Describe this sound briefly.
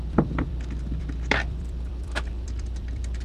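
Small clicks and knocks of a plastic spring clamp, a stainless steel bolt and a GoPro mount being handled and fitted together.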